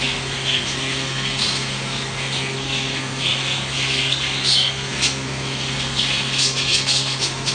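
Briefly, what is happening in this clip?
Exhibition budgerigars chattering and chirping continuously.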